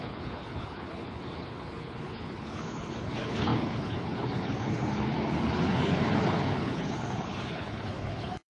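Intercity coach bus's diesel engine running as the bus pulls away and drives off, growing louder as it accelerates past the middle, with a short knock about three and a half seconds in. The sound cuts off abruptly near the end.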